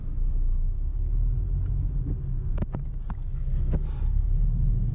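A car's engine and road rumble heard from inside the cabin as the car pulls away and drives off, with a few short sharp clicks about halfway through.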